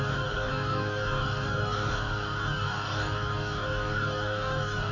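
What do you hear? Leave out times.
Gas string trimmer engine running at high speed as its spinning line edges grass, a steady engine note.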